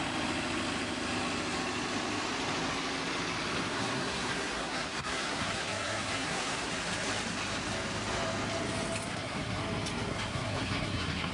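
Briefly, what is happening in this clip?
A tractor engine running steadily under load, with an Edenhall 753 three-row trailed sugar beet harvester working behind it as it lifts beet.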